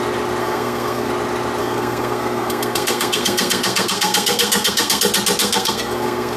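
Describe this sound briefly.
A bowl gouge cutting the outside of a spinning live oak bowl blank on a wood lathe, over the lathe's steady hum.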